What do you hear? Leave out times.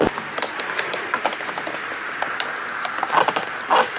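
Scattered clicks and knocks of plastic interior trim and a screwdriver being handled as a car's centre console is screwed back together.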